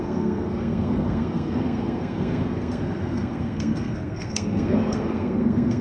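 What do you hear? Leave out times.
A steady low rumble with a faint hum throughout.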